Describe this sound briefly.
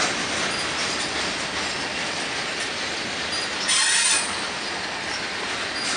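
Freight cars of a CN mixed freight train (boxcars and tank cars) rolling past on steel wheels, the rumble slowly fading as the train moves away.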